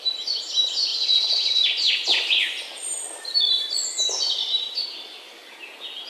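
Birds chirping and singing: many short, high whistled notes and quick downward chirps, over a faint steady hiss.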